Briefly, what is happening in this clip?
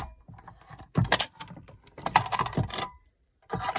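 Keys jangling and clicking as a small key is worked into the reset lock of a red fire alarm pull station.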